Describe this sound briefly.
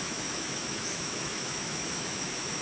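Shallow rocky stream rushing steadily over small rapids and around boulders.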